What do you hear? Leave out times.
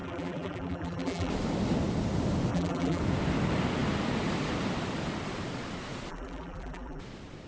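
Ocean surf.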